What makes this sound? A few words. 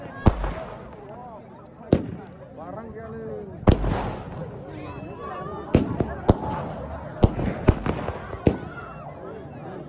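fireworks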